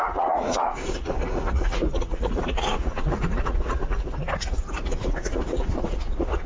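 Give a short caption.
Close-miked chewing and lip-smacking of a mouthful of food, a continual run of wet clicks and smacks.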